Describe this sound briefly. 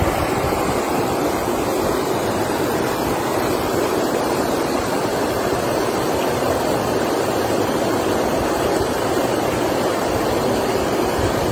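Steady outdoor rushing noise with no voices.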